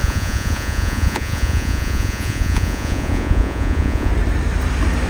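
Steady low mechanical hum with a hiss over it. A few light clicks from a screwdriver working the plastic dash trim, one about a second in and several near the end.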